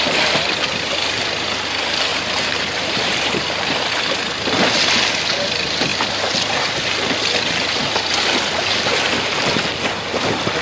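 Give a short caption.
Wind on the microphone and choppy sea.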